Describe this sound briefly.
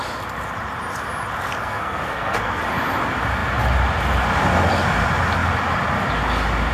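Outdoor traffic noise.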